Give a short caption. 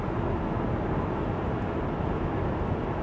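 Steady road and tyre noise with engine hum, heard from inside a car's cabin while driving at highway speed through an expressway tunnel.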